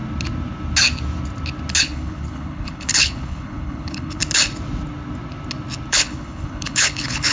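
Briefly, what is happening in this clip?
Flat metal hand file rasping against a steel wire fishing leader held in pliers.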